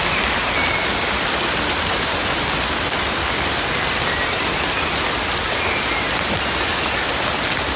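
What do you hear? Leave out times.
Rain falling steadily on leaves and foliage: an even hiss of many small drops.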